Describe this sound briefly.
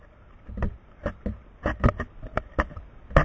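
A vehicle's engine running steadily as it drives over rough ground, with frequent knocks, rattles and scrapes from the vehicle jolting over the bumps.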